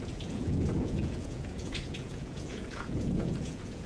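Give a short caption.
Steady rain falling.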